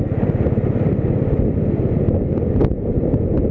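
Wind rushing over the microphone on top of the steady engine and road noise of a vehicle travelling on the highway, with a few sharp clicks.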